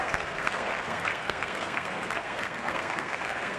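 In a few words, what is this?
audience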